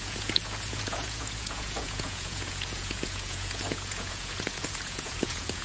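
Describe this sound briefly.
Steady rain falling, an even hiss with many scattered louder drops tapping close by.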